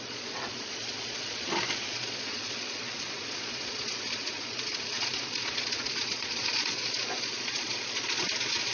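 Sliced cremini mushrooms sizzling in hot olive oil in the stainless steel inner pot of an electric pressure cooker on its sauté setting. A steady hiss with scattered light crackles, growing slightly louder.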